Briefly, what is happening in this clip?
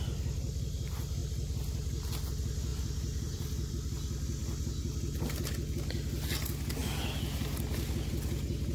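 Pickup truck engine idling steadily, with a few light clicks and crackles from dry palm fronds being handled.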